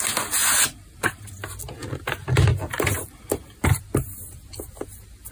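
Paper and card being handled on a plastic paper trimmer: a brief rustle of paper sliding about half a second in, and scattered light taps and clicks, the sharpest about two and a half seconds in.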